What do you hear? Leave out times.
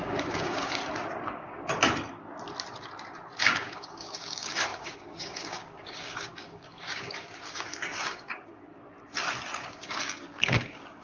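Plastic courier mailer being opened and the plastic-wrapped bag inside rustling and crinkling as it is handled.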